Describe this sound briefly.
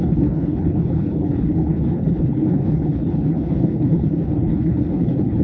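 Airliner cabin noise in flight: a steady low rumble of engines and airflow heard through the fuselage.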